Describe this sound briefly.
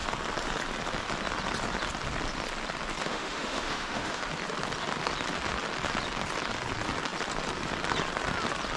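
Heavy rain falling steadily, a dense even hiss of drops.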